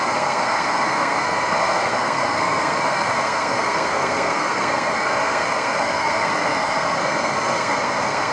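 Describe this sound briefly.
Handheld gas blowtorch burning steadily, its flame playing on a clamped test tube of molten potassium chlorate; a constant, unbroken hiss.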